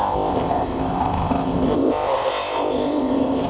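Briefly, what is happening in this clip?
Dirt bike engine recorded on board while riding, its pitch rising and falling again and again with throttle and gear changes.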